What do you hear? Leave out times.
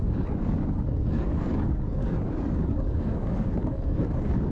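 Wind buffeting the microphone of a handlebar-mounted camera on a bicycle in motion: a loud, steady rumble with no letup.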